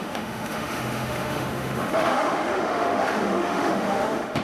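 Skateboard wheels rolling on pavement, with two sharp clacks of the board just after the start and another near the end.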